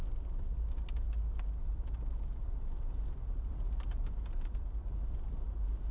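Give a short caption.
Car driving slowly on a dirt road, heard from inside the cabin: a steady low rumble of engine and tyres, with scattered clicks and ticks throughout.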